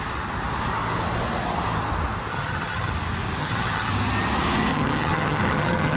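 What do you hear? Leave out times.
Blue Bird school bus driving up and passing close by: a low engine drone and road noise build steadily louder as it approaches.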